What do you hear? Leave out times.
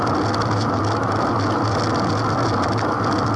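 Steady wind rush and road noise on a bicycle-mounted camera riding in a group of racing cyclists, with a steady low hum underneath.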